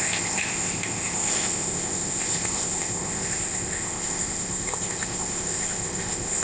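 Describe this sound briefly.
Insects chirring steadily in the bankside vegetation, one constant high-pitched drone.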